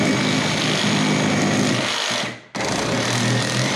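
Milwaukee M18 Super Sawzall cordless reciprocating saw running at full speed with a metal-cutting blade, cutting into a shoe's steel toe cap. It runs steadily, stops briefly about two and a half seconds in, then starts again and stops at the very end.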